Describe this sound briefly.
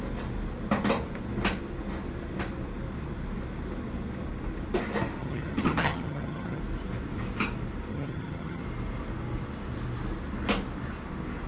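A steady low mechanical hum, with scattered sharp clicks and knocks on top.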